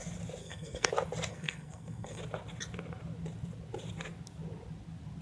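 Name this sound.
kitten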